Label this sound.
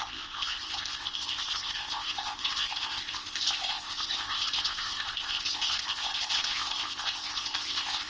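water fountain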